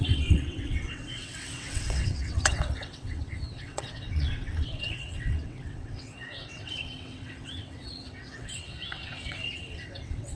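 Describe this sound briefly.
Several birds chirping and calling at intervals.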